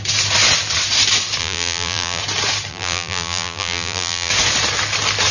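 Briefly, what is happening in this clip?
Aluminium foil crinkling and rustling in irregular crackles as it is folded and pressed tightly around a fish by hand.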